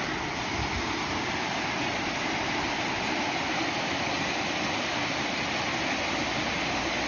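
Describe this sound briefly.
A steady rushing noise that grows slowly louder.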